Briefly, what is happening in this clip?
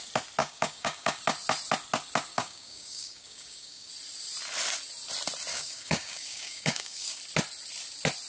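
Rapid chopping, a blade striking wood, as in chopping food on a board.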